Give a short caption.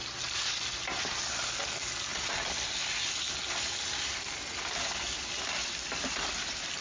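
Goat ribs and sliced onions sizzling as they fry in oil in a frying pan, with a wooden spatula stirring them and knocking against the pan now and then.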